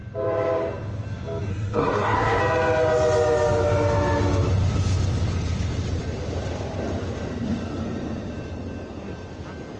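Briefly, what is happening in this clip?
Amtrak Coast Starlight passenger train sounding its horn for a grade crossing in a few blasts.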